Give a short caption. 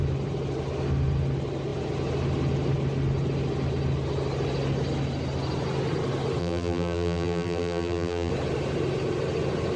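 Helicopter in flight heard from inside the cabin: a loud, steady drone of rotor and engine with a constant low hum.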